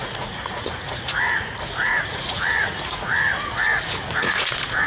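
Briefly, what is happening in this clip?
A hand hoe strikes wet soil with a few sharp knocks spread through, as earth is scraped up into a field bund.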